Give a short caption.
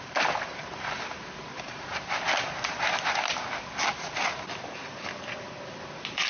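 Large knife cutting and prying through the rind and flesh of a ripe jackfruit: irregular sharp cracks and crunches in clusters, with short pauses between strokes.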